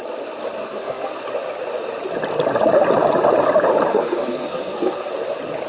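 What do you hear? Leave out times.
Underwater bubbling from a scuba diver's exhaled breath, heard through the camera's underwater housing.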